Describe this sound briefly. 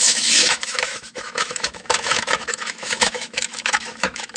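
A plastic blister pack on a cardboard backing card crackling and tearing as a Majorette toy car package is opened by hand.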